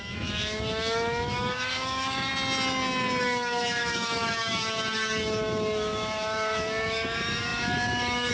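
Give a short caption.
Radio-control GeeBee profile 3D model plane flying tailless on elevons, its engine and propeller note rising and falling in pitch as it throttles and passes overhead.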